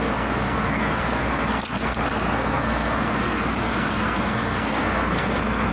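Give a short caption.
Metal hooks and buckles of a wheel-lashing strap rattling and clinking.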